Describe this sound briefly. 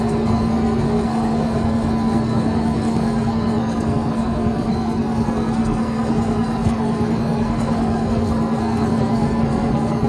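ALDOOSANLE CNC lathe turning a bar with coolant spraying: a steady machine hum under the hiss of the coolant spray.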